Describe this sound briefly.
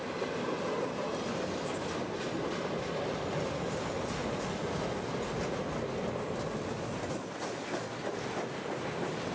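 Freight cars of a long mixed train rolling past at speed: a steady rumble of steel wheels on rail, with repeated clickety-clack of the wheels over rail joints.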